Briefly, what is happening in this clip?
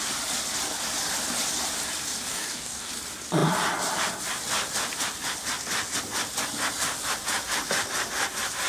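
Crushed malt grain pouring from a bucket into hot strike water in a mash tun.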